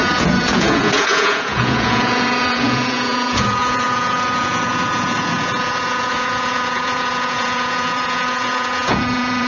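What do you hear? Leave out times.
Floor deck roll forming machine running.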